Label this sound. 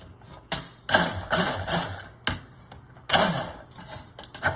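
immersion blender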